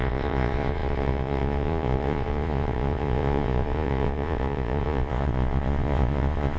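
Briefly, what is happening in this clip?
Gilera Runner FX scooter's two-stroke engine, bored to 172 cc, heard onboard under heavy wind buffeting on the microphone.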